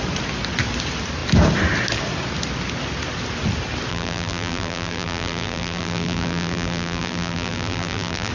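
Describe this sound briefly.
Steady rain falling on a wooden deck.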